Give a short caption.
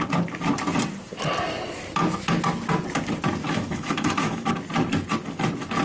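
Irregular clicking, tapping and rattling of hand work inside a Dell OptiPlex 7020's steel case: a Phillips screwdriver turning out the motherboard's mounting screws, with cable connectors being unplugged.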